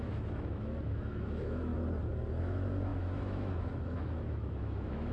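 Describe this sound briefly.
4x4 ATV engine running hard on a rough dirt trail, its revs rising and falling with the throttle, over a steady low drone.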